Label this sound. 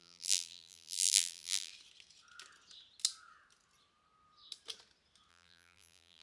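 twigs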